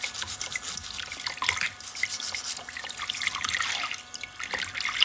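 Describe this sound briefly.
Water trickling and splashing into a small basin, with many scattered drips throughout.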